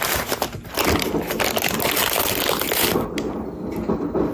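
Brown paper bakery wrapping crinkling as hands unfold it. The crackling stops about three seconds in.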